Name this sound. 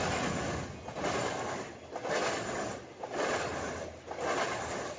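freight train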